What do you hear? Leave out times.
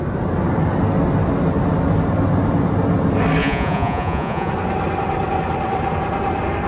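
Steady in-flight cabin noise of a Boeing 757-200 airliner at cruise: an even deep rumble with hiss.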